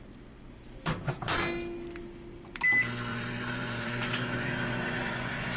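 Microwave oven door shutting with a clack and a knock about one and a half seconds in, one short beep about three seconds in as the oven is started, then the microwave running with a steady hum.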